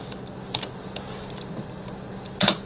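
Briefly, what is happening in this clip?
Computer keyboard typing.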